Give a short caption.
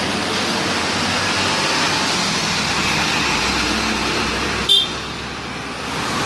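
Busy road traffic passing close by: lorries, motorbikes and cars running past with engine and tyre noise.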